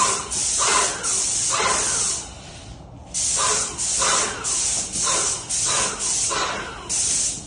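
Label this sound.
spray gun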